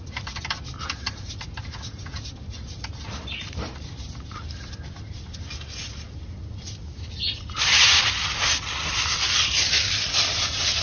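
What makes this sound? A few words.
paper towel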